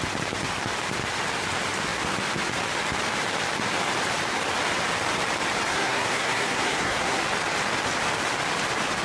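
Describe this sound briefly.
Heavy monsoon rain falling on floodwater and surfaces.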